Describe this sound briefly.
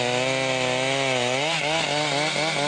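Large two-stroke professional chainsaw cutting through trembesi (rain tree) wood. Its engine pitch repeatedly sags and recovers as the chain loads in the cut.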